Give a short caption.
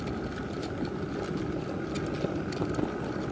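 Model goods train running along the track, heard from one of its wagons: a steady rattling rumble of wheels on rail with a faint whine, and scattered sharp clicks as the wheels cross rail joints and points.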